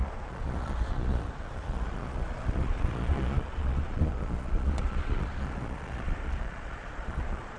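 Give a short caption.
Wind buffeting a camcorder microphone in irregular gusts, over a steady outdoor hiss.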